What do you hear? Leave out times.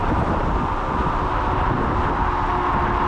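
Kaabo Wolf King GT electric scooter being ridden at speed: steady wind rush on the chest-mounted microphone and road rumble, with a faint steady electric-motor whine.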